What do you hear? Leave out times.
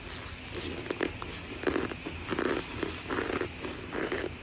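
Compacted cornstarch chunks crunching and squeaking.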